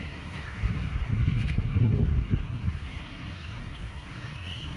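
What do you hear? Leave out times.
Road traffic: cars and trucks passing on a busy road. Several louder swells of low rumble and wind buffeting the microphone come and go.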